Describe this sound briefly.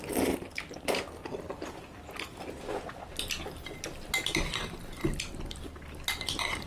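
Eating a chicken curry meal.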